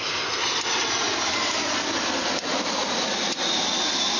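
Loud, steady engine roar, with a few light metallic clicks from hand tools working screws on a steel bike rack.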